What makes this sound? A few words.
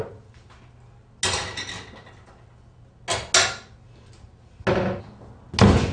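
knocks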